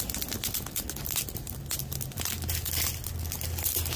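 Freshly lit split-wood kindling fire crackling, with irregular sharp pops and snaps.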